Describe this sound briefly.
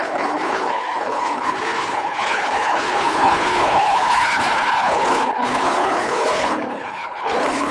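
Car drifting: the tyres squeal in a long, steady squeal while the engine revs rise and fall over and over.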